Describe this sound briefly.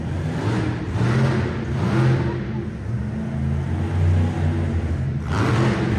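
Monster truck engine revving hard in repeated surges.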